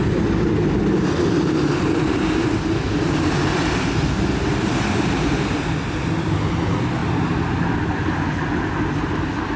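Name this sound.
bus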